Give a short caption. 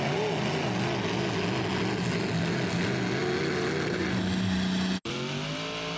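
Mini modified pulling tractors' engines running hard under load while pulling a sled. The pitch wavers up and down as the revs rise and fall.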